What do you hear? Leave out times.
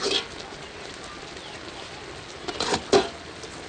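Dark caramelised sugar sauce sizzling and bubbling around a pork leg in a metal pot, a steady hiss. Several sharp clinks and scrapes of a metal spoon against the pot break through.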